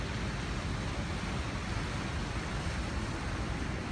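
Steady, loud roar of Niagara Falls and the churning whitewater beneath it, with wind buffeting the microphone.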